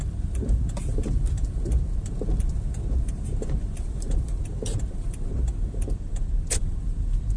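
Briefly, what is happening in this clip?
Steady low rumble of a car's road and engine noise heard inside the cabin while driving in heavy rain, with raindrops ticking on the windscreen and roof. A few sharper clicks stand out.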